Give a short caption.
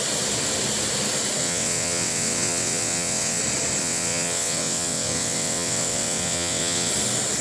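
Lego vacuum engine running at a low idle, its flywheel spinning and its plastic parts making a steady, rapid clatter.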